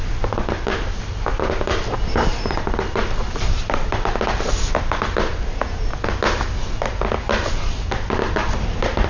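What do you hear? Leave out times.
Hands handling a cardboard box, fingers scratching, rubbing and tapping on the cardboard in a run of short scrapes and taps, over a steady low hum.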